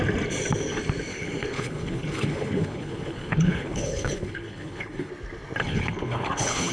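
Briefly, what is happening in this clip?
Water heard underwater, gurgling and sloshing.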